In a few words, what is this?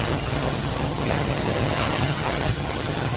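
wind and water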